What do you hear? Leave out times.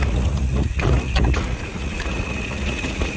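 Mountain bike descending a dirt and rock trail: tyres rolling and the bike rattling over bumps.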